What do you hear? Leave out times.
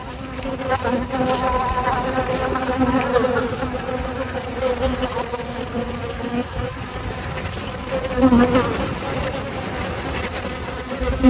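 Honeybees buzzing while foraging for pollen.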